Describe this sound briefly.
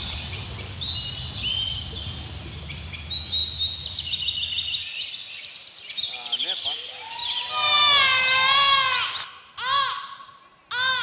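Performance soundtrack.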